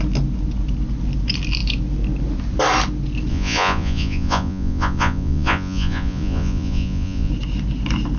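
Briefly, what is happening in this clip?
Light clicks and ticks of a precision screwdriver working T5 Torx screws out of a laptop's bottom panel.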